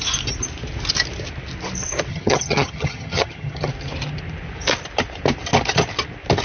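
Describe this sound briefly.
A spade digging by hand in a trench of stony soil: irregular sharp clinks and scrapes of the blade, some coming in quick runs.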